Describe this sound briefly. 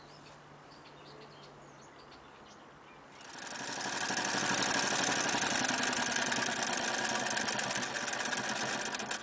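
Singer 99K electric sewing machine running at a steady speed, stitching through denim with a fast even chatter of the needle mechanism.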